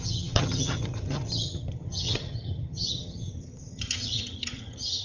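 A bird chirping over and over, a short high call about once a second, over a low steady hum. A few sharp clicks of handling sound in the first half.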